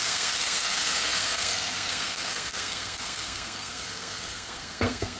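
Water poured into hot ghee in a steel kadai sizzles and hisses loudly, then dies down steadily as the pan fills. About four and a half seconds in, a slotted metal spoon knocks against the pan as the liquid is stirred.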